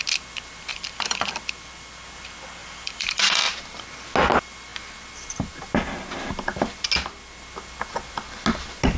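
Small metal and wooden parts handled on a workbench: scattered clicks and taps, a short ringing metallic clink about three seconds in, and a sharp knock just after it.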